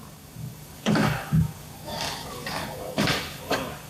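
Hard objects handled on a table: several short knocks and clatters, the loudest about a second in and again just past three seconds.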